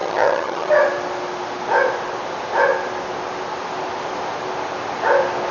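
A dog barking: four short barks spread over the first three seconds, a pause, then two more near the end, over a steady hiss and a faint steady hum.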